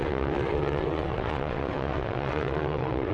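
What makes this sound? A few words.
jet engine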